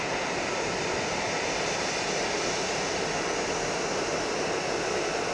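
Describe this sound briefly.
Airbus A320-216 with CFM56-5B turbofans taxiing at low thrust: a steady jet whine and rush that grows slightly louder and lower-pitched as the airliner draws alongside.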